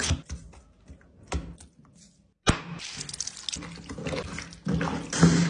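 Close-up food-preparation sounds: a few sharp clicks from a glass spice jar's metal lid, then wet splashing and squelching as lemon juice and marinade go onto raw chicken pieces in a pan and are mixed in.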